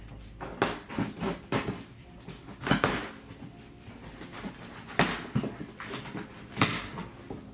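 Cardboard shipping box being handled and opened by hand: a string of sharp knocks with scraping, rustling noises between them, the loudest about two and a half, four and a half and six and a half seconds in.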